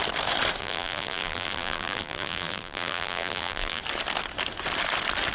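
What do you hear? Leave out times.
Glossy red wrapping paper crinkling and rustling as hands tear and fold it open from a box of pastries: a dense, continuous run of crackles.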